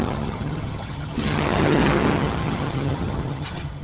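Wind buffeting the microphone over the wash of shallow bay water; the rushing noise swells louder about one and a half seconds in and eases off over the next second or so.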